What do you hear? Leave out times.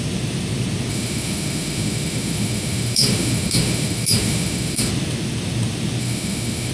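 Computer mouse buttons clicking.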